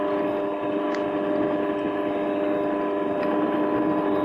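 Variable speed mini lathe, driven by a small DC motor, turning steel at its minimum speed of about 80 RPM with a high-speed steel tool cutting: a steady hum with several held tones over a rough cutting noise.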